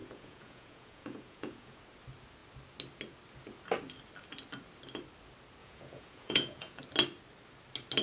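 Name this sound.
corkscrew and bottle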